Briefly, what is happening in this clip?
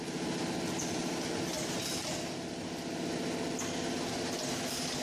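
Vertical form-fill-seal powder packing machine running.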